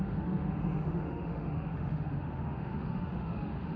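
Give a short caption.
Jet airliner landing.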